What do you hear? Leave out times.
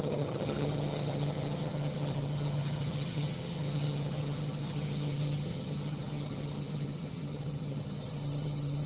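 British Army Ajax tracked armoured vehicle driving past, its engine a steady drone under the noise of its tracks.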